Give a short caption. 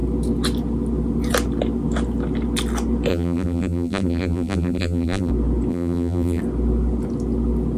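Close-up chewing and biting of grilled chicken skewers, with many small mouth clicks over a steady low room hum.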